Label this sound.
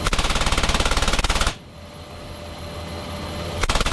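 machine gun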